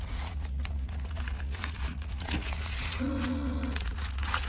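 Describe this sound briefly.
Clear plastic treat bag crinkling and rustling continuously as it is handled and turned over.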